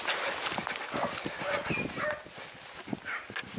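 Dachshunds giving a few short, faint yips as they run, with footsteps and light clicks close by.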